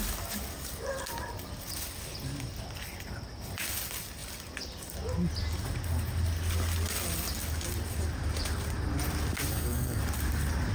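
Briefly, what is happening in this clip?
Pomegranates being picked by hand.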